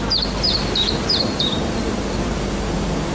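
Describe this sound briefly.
Small birds chirping.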